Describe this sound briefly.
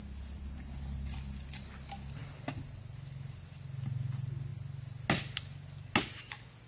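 Steady high-pitched insect drone with faint scattered knocks.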